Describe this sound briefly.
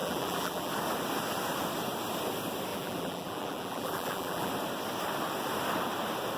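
Ocean surf breaking and washing up a sandy beach.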